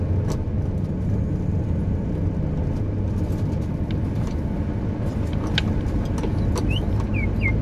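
Car driving on an unpaved dirt road: a steady low engine and road rumble with a few sharp knocks. Three or four short high chirps come near the end.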